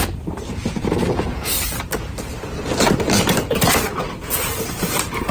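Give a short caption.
Cardboard boxes being handled and opened: cardboard scraping and rubbing as it is slid and turned, and box flaps folded open. It comes as an uneven run of scrapes and soft knocks.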